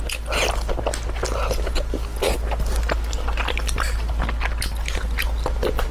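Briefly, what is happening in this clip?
Close-miked eating sounds: a person biting into and chewing soft braised pork belly, with many short wet smacks and clicks of the mouth.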